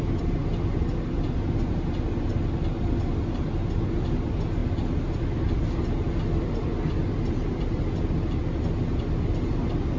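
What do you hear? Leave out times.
Hiroden city bus running steadily on the road, heard from inside the cabin at the front: an even engine hum with road and tyre noise.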